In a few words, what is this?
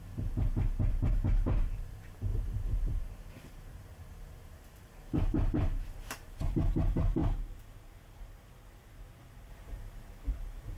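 makeup brush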